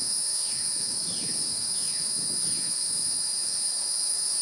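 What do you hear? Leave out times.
An insect chorus.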